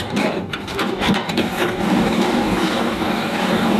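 A few knocks and clatters, then a machine starts a steady low hum about two seconds in and keeps running.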